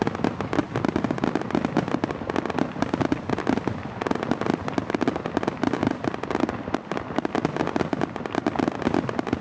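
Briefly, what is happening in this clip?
Aerial fireworks shells bursting in a dense, unbroken barrage of bangs, many overlapping with no pause.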